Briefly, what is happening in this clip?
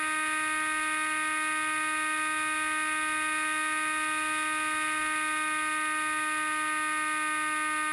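Comet RC FPV plane's motor and propeller running at full throttle, a steady hum with a hiss of rushing air, heard from a camera mounted on the plane.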